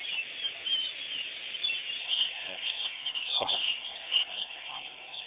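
Many small birds chirping continuously in a dense chorus, with one lower call standing out a little past halfway through.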